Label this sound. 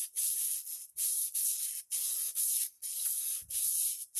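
sandpaper sharpening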